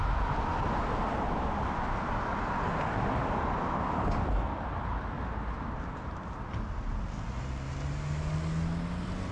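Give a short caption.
Car traffic going by on a city street, heard over a low rumble of wind on the microphone from riding.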